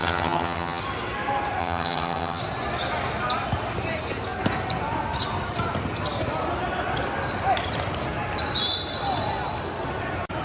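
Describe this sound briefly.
A basketball being dribbled and bouncing on a hardwood gym floor, with players' voices carrying through a large, echoing hall.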